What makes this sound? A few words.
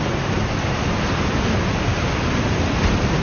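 river rapids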